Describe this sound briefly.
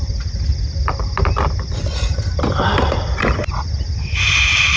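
Crickets chirping under a scatter of light clicks and knocks from camp cooking gear being handled.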